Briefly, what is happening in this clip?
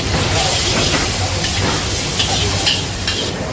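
Char koay teow stir-frying in a wok over a gas burner: steady sizzling as water squirted into the hot wok hits the noodles, with the metal spatula scraping and clinking against the wok several times.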